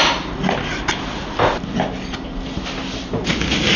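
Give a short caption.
Chef's knife chopping onion and celery on a wooden cutting board: a string of separate, uneven knocks.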